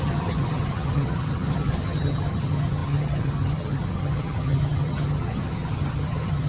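Steady outdoor background noise: a low rumble with faint, short, rising high-pitched chirps repeating through it.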